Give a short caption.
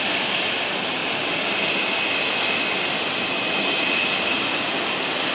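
Aircraft engine running steadily at an airport apron: an even rush with a thin high whine held throughout.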